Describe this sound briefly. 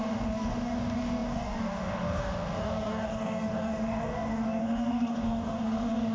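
A 5-inch FPV quadcopter's brushless motors and propellers whining steadily in flight, over wind rush on the onboard camera's microphone.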